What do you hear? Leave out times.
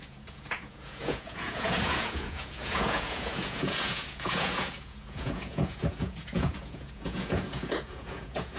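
Cards and plastic penny sleeves being handled, with irregular rustles and light clicks throughout.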